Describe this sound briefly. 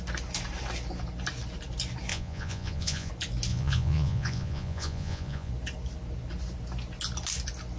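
Close-up chewing of fresh fruit: a steady run of wet, crunchy mouth clicks.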